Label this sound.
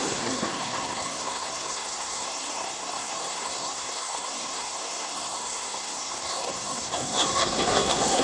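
model steam locomotive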